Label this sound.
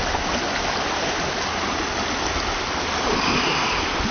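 river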